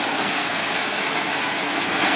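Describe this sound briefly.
Sugarcane harvester and the haul-out tractor beside it running while cutting and loading cane: a steady, loud din of engines and machinery that swells louder a few times.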